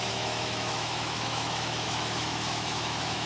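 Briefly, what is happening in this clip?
Wood crusher running at speed with a steady hum and the hiss of sawdust being thrown out.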